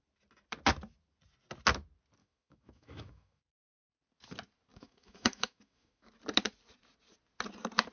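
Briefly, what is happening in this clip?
Aluminum attaché case being opened and closed.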